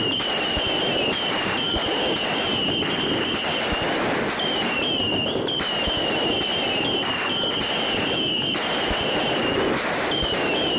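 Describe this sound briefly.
Fireworks and firecrackers crackling loudly and without a break, a dense run of sharp pops.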